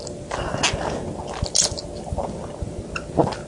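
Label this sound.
chewing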